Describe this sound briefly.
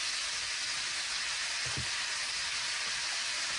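Bacon and mini sausages frying in a pan.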